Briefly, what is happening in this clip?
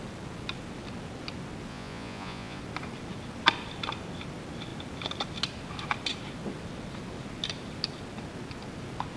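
Small metal clicks and taps of a screwdriver working the float bowl screws out of a slide-valve motorcycle carburetor.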